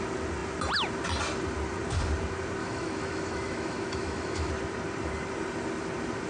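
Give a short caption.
A steady mechanical hum from the kitchen.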